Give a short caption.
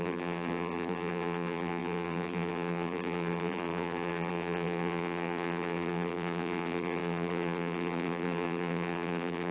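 High-speed napkin paper folding machine running with a fast, steady mechanical clatter.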